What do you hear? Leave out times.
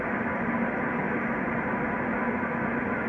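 Steady low hum and hiss, with faint constant tones and no distinct separate sounds.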